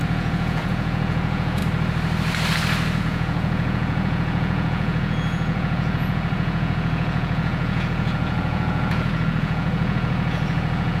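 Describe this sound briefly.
RK 37 compact tractor's diesel engine running steadily.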